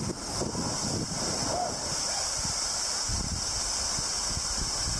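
Waterfall pouring onto the lake and onto a kayaker sitting beneath it, a steady rushing splash, with uneven low rumbling, cut off suddenly near the end.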